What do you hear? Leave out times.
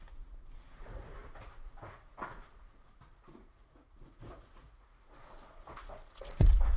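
Thin plastic wrapping crinkling and being torn in two long spells.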